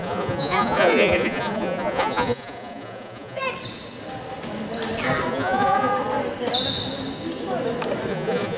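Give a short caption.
Basketball court sounds in a large, echoing gym: sneakers squeak on the hardwood floor six or so times, a ball bounces, and voices call out across the hall.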